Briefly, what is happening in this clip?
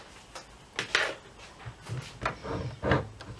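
Scattered plastic clicks and knocks as a Sabrent USB 3.0 SATA lay-flat hard-drive dock and its AC adapter cable are handled and the power plug is pushed in, about a dozen short taps spread through the stretch.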